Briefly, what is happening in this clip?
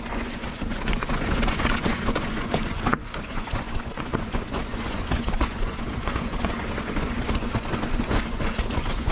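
Mountain bike ridden over a muddy trail full of wet roots, recorded on a GoPro camera on the bike or rider. There is a steady rushing noise from the tyres and the air, broken by many sharp knocks and rattles as the bike hits roots.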